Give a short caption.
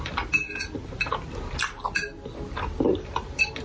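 Metal fork clinking and scraping irregularly against a ceramic pasta plate as egg noodles are picked up and eaten, with chewing in between.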